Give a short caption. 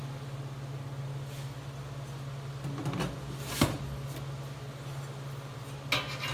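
A plastic fuel jug is set into a sheet-steel rack and a steel locking bar is fitted across its handle: a few knocks.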